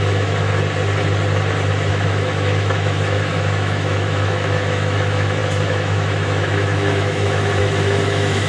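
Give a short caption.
Indesit front-loading washing machine running steadily with a constant low hum.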